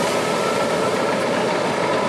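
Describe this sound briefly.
John Deere 1050J crawler dozer's diesel engine running steadily under load as it works a pile of wood chips.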